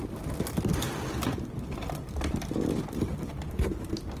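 Paper scroll of a hand-cranked crankie crinkling and rustling as it is wound across the spools, with scattered light clicks and knocks from the crank.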